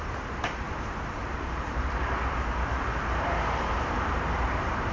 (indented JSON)
{
  "title": "Les poules de la cave40",
  "date": "2010-09-16 16:31:00",
  "description": "Le repas des poules à la cave40\nBourges\nMais où est Camille ?",
  "latitude": "47.08",
  "longitude": "2.39",
  "timezone": "Europe/Paris"
}